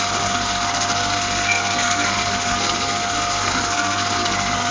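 Steady electrical hum with a constant high whine from battery-charging equipment running. A faint short chirp comes about two seconds in.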